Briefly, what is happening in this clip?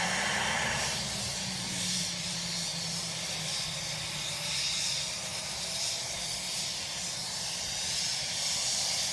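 Bell 429 air ambulance helicopter spooling up on the ground before take-off. Its turbine whine glides steadily higher in pitch while the engine and rotor noise grows gradually louder.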